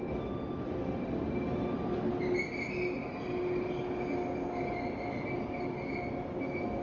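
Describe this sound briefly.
Electric multiple-unit local train pulling into a station platform and slowing, with a steady rumble of wheels on the rails.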